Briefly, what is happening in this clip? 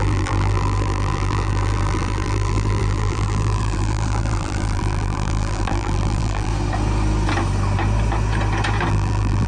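JCB 3DX backhoe loader's diesel engine running steadily under load while the hydraulic backhoe arm digs and pulls.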